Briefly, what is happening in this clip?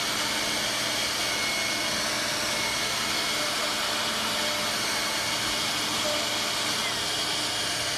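CNC router spindle carving a wooden door panel: a steady cutting noise with a held whine.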